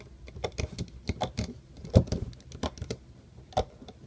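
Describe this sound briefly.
Irregular small clicks and taps of a metal crochet hook and fingers against the plastic pegs and base plates of a Rainbow Loom.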